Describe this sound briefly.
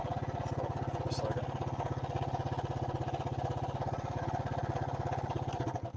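Suzuki LT160 Quad Runner's single-cylinder four-stroke engine running steadily as the quad is ridden.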